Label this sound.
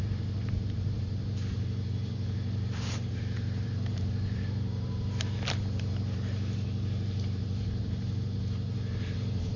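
engine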